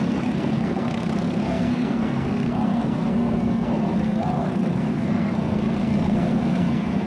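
Motorcycle engines running steadily at speed as the bikes circle the vertical wooden wall of a wall-of-death drum; a loud, constant drone with no let-up.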